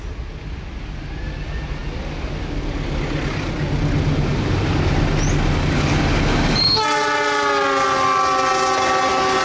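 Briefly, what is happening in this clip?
Diesel-hauled passenger train approaching with a low engine rumble that grows louder.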